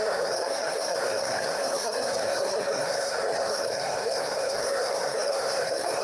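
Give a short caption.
Garden-scale model train running, heard from a camera riding on the train: a steady rattle and hum of wheels on rail joints and the running gear.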